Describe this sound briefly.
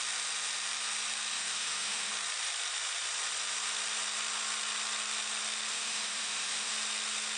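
Electric drill with a small bit running steadily as it bores into a broken motorcycle brake-disc bolt, the bit struggling to bite into the bolt.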